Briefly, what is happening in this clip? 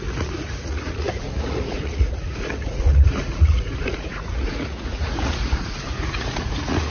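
Ponies eating close to the microphone: chewing and pulling at hay and fresh greens, with rustling of leaves and stems over a low wind rumble.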